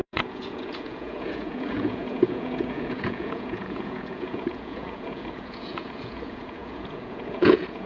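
A steady engine hum with a few scattered sharp clicks and scrapes of stones as gravel is scooped from a pit.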